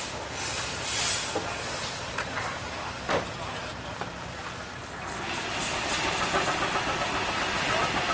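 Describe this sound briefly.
Steam traction engines hissing steam, with sharp bursts of high hiss.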